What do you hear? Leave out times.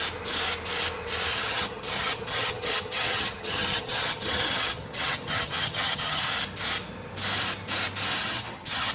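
Airbrush spraying pearl white paint in bursts of hiss: many short trigger pulses.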